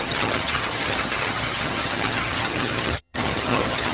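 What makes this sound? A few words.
background noise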